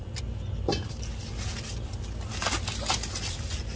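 Handling noise: a single sharp knock about half a second in, then a burst of crackling and rustling.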